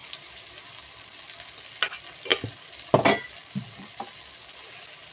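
Cluster beans, onion and tomato frying in oil in a kadai, giving a faint steady sizzle. Several short knocks and clicks come between about one and a half and four seconds in.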